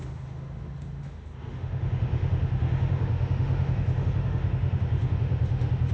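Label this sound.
UTV engine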